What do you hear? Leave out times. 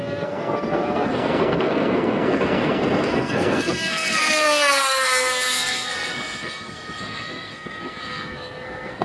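Radio-controlled model airplanes flying overhead: the propeller motors give a steady whine that rises and falls in pitch with throttle.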